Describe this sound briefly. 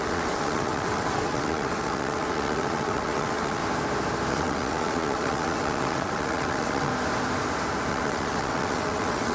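Thai longtail boat's engine running steadily at cruising speed: a loud, even drone with a rush of water and wind from the moving hull.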